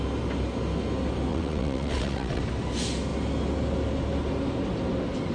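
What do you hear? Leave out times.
Front-loader garbage truck's diesel engine running steadily to drive the hydraulic lift arms as the forks swing up over the cab and come back down. A few sharp metal clanks.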